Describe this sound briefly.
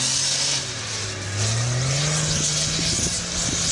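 Toyota Land Cruiser 80's engine working hard as the 4x4 ploughs through deep snow.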